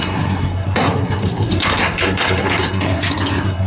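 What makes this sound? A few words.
chain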